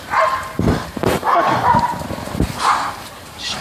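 A dog biting and tugging at a trainer's bite suit, with a few dull thumps from the struggle and a man shouting "Yeah!" over it.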